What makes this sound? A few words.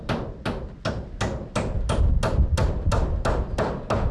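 hammer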